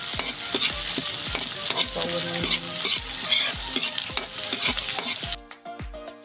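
Chopped chilies and garlic sizzling in hot oil in a wok while being stirred with a metal spatula. A steady low beat runs underneath, and the sizzle cuts off suddenly about five and a half seconds in.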